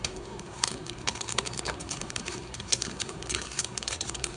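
Thin clear plastic sleeve crinkling and crackling as fingers pick at it and pull it open: a quick, irregular patter of small clicks that thickens after about a second.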